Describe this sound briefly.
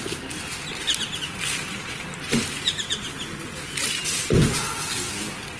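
White-throated laughingthrushes foraging in dry leaf litter: repeated rustling of leaves, with frequent short bird calls scattered throughout. A single loud thump comes late on.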